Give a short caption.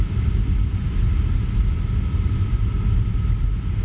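Cessna 150 light aircraft's engine and rushing airflow past a wing-mounted camera during landing.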